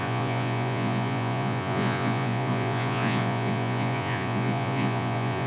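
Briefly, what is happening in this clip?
Steady low hum with a faint hiss underneath: background room tone, with no distinct sound event.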